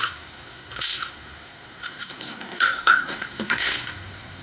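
Hand ratchet clicking in several short runs as bolts are run down on an engine motor mount bracket, with light metal clicks between.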